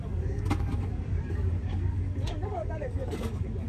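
Street ambience: a steady low rumble of road vehicles with faint voices speaking in the background.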